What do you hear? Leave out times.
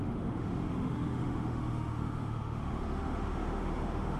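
Husqvarna 701 supermoto's single-cylinder engine under way while ridden.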